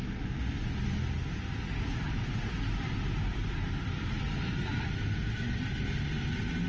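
Busy city street traffic: a steady rumble of vehicle engines, with voices in the background.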